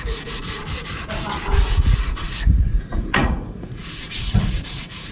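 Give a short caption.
Hand-sanding a small timber block with sandpaper.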